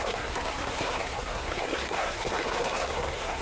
Clérey, France - Seine river in Clerey village
The Seine river is now large and alive, 140 km after the spring. This of fish river is very endearing, clear water, beautiful green trees. It's a bucolic place.